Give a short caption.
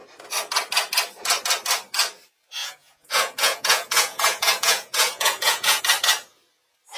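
Wood being abraded by hand.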